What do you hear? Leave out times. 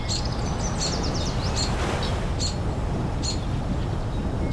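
Steady low rumble of road and wind noise from a moving car, swelling briefly a few times, with birds chirping and giving short trills throughout.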